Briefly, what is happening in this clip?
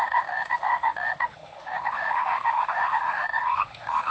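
A chorus of frogs croaking, many calls repeating and overlapping without a break.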